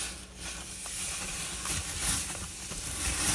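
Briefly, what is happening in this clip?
Scottish terrier puppies stirring and shuffling on a towel.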